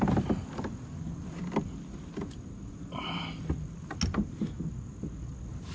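Rapid ticking in the first half second, then scattered light clicks and knocks of a small sunfish and fishing tackle being handled on a plastic kayak. A brief high-pitched tone about three seconds in.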